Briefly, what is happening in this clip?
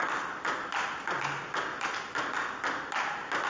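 Table-tennis ball being hit back and forth in a steady rally.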